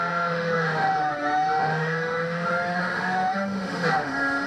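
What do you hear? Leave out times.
Proton Savvy's 1.2-litre D4F four-cylinder engine driven hard on a lap, its pitch climbing under acceleration and dropping away several times as the car shifts and slows for corners.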